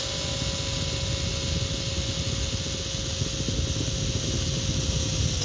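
Makita cordless drill boring a 3/16-inch pilot hole through aluminum motor-mount plates. The motor and bit give a steady, even-pitched high whine that cuts off at the very end.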